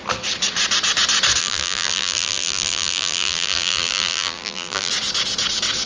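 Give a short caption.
Sandpaper rubbed in quick back-and-forth strokes over the face of a steel Victorinox chef's knife blade, polishing out scratches left by the whetstone. The strokes stop for brief pauses several times, with a few light knocks.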